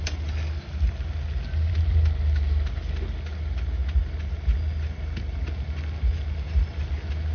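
High-pressure LPG gas burner burning under a cooking pot, a steady low rumble.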